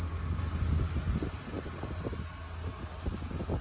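Wind buffeting a phone microphone outdoors: a steady low rumble with irregular flutters.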